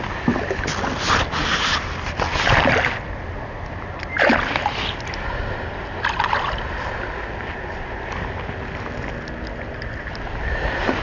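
A small northern pike being released from a dock: a few short splashes and handling knocks, the loudest and sharpest about four seconds in, over a steady low rumble of wind on the microphone.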